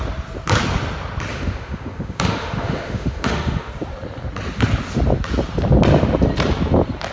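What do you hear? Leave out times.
A basketball bouncing on a hard court: single sharp thuds at irregular spacing, over a steady low rumble.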